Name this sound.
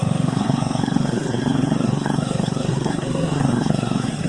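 motor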